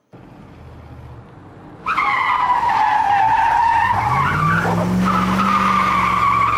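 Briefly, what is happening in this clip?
Car drifting.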